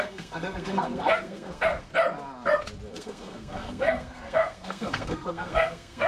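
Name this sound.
dog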